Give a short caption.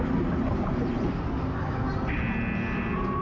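Go-kart ride heard from the driver's seat: the kart and its tyres running on an indoor track with a loud, steady rumble.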